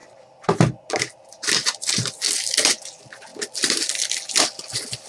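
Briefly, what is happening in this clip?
Clear plastic shrink-wrap being torn and crumpled off a sealed Panini Prizm basketball trading-card box, in irregular crackling rips, with a few knocks as the cardboard box is handled.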